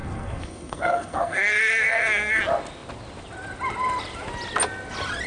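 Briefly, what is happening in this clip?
A sheep bleating.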